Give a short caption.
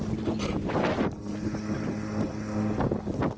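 A utility vehicle's engine idling with a steady hum. Wind buffets the microphone, and there are irregular crunching steps on snow-crusted ice.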